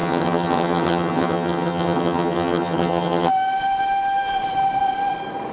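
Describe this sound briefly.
Miniature steam locomotive running along its track, heard from the riding car: a steady running noise of wheels on rail.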